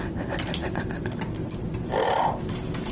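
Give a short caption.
Blue-fronted Amazon parrot bathing in a small stainless-steel water cup: a run of quick clicks and ticks of water and beak against the metal.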